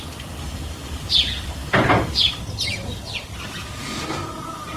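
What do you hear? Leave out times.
Birds chirping outdoors in short, high, falling calls scattered throughout.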